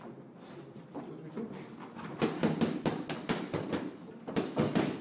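Boxing gloves striking focus mitts in quick flurries of sharp slaps, starting about two seconds in. There is a short break before a second burst of punches near the end.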